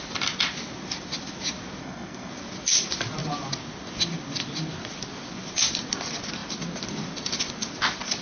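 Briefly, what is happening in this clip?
Small plastic building-block pieces clicking and snapping together as they are pressed into place by hand.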